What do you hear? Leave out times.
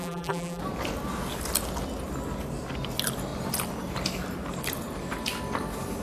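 Close-up eating sounds: rice and curry being mixed by hand on plates and chewed, with many small sharp clicks and mouth smacks over a faint steady low hum.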